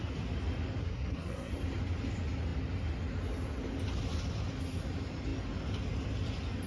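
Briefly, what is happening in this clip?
Double-stack container cars of a freight train rolling past: a steady, heavy rumble of steel wheels on rail, with short squeals and knocks now and then.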